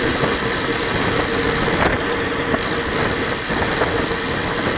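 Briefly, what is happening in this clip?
Wind and tyre-on-road noise picked up by a camera on a moving road bicycle.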